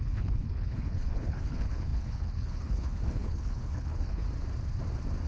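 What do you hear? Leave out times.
Single-engine light aircraft rolling out slowly on a sandy dirt airstrip after landing, its engine running at low power under a steady low rumble of wind and rough ground.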